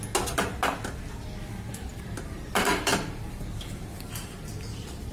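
Hands rolling kopta balls in gram flour in a steel bowl, with light knocks and clicks against the bowl: a few about half a second in and a louder cluster about three seconds in.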